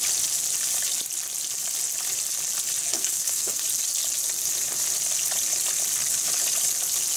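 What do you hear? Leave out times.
Pieces of coated food deep-frying in a pan of hot oil: a dense, steady sizzle and crackle of bubbling oil.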